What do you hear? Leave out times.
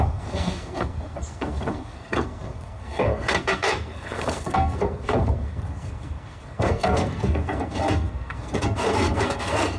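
Metal exhaust pipe and muffler of a Subaru L-Series being wrestled loose from under the car.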